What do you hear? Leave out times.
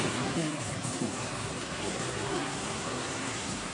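Motorcycles riding past in a procession.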